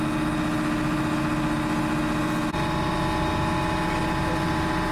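Passenger boat's engine running steadily under way, a constant droning hum with fixed tones.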